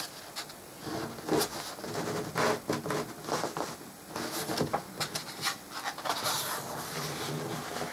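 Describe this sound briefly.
Stiff pages of a photo album being turned and handled.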